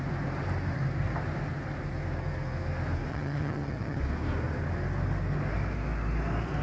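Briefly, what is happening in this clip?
Cargo boat's engine running with a steady low drone that shifts in pitch and level a few times, over the rush of water churning along the hull. The engine is working to push the boat through a sluice gate against the incoming tide.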